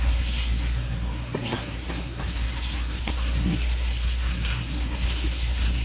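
Royal Vendors RVV 500 vending machine running: a steady low hum with an airy hiss over it and a few faint clicks.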